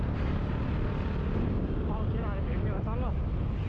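Steady low rumble of street traffic, with motorcycles passing close by.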